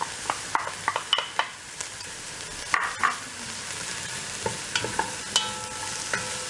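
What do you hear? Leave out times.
Chopped celery and onion sizzling in hot oil in a pot while a wooden spoon stirs them.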